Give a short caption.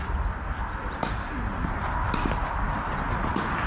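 Tennis rally.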